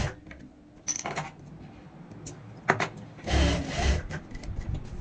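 Cloth rustling and rubbing in several swishes as a bulky quilted fabric bag is pushed and turned at a sewing machine, with one sharp click a little past the middle. A low uneven rumble comes in near the end.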